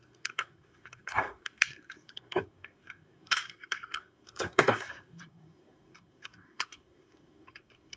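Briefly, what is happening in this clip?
Small, irregular plastic clicks, taps and rattles of a toy train truck's plastic body and wheeled chassis being handled and fitted together.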